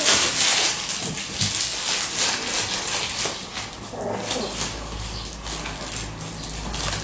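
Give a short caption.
Shiba Inu puppies at play: a fabric play tunnel rustling and paws skittering on a hard floor, with puppy vocal sounds.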